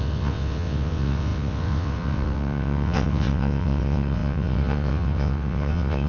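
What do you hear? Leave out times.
Steady low drone of a John Deere 9300 four-wheel-drive tractor's diesel engine pulling a deep ripper under load, over the noise of the ripper shank tearing through soil and corn-stalk residue.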